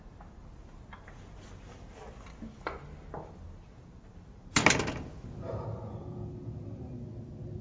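An apartment door slammed shut about four and a half seconds in: one sharp double bang with a brief ringing after. Lighter clicks and knocks come before it.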